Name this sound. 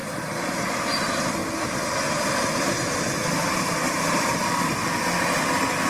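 tractor engine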